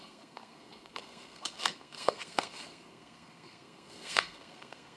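Cardboard takeout box being opened by hand: scattered short scrapes, clicks and crackles of cardboard and its paper sealing sticker being peeled and pried apart, with a longer tearing scrape about four seconds in.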